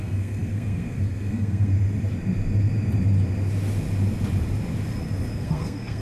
Ansage im Berninaexpress, Fahrt Tirano nach Berninapass, Weltkulturerbe